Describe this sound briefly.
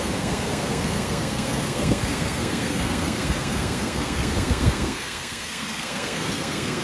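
Waterfall and mountain stream rushing over rocks.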